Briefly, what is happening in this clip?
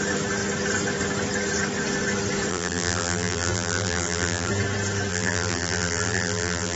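Fish-tank pump humming steadily, with water bubbling and trickling in the tank.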